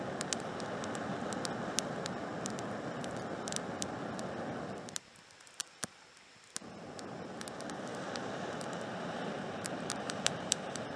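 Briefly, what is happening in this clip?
Two long, steady breaths blown through a blow tube into a wood fire, each a rushing hiss of air with a short pause between them for a fresh breath, fanning the flames. Burning twigs crackle and pop throughout.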